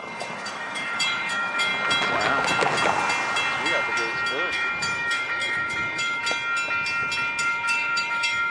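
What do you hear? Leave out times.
Railroad grade-crossing warning bell ringing continuously with rapid, even strikes, the warning for an approaching train.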